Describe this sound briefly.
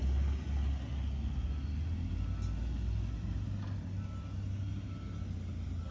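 Heavy diesel machinery running: the steady low rumble of a dump truck and wheel loader at work.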